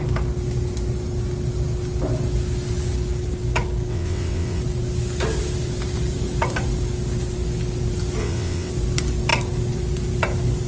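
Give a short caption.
Raw chicken drumsticks sizzling on a hot gas grill grate.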